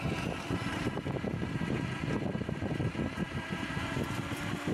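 Electric scooter riding along while towing a second scooter, with a continuous rumble and uneven rattling from the wheels and a faint steady motor whine.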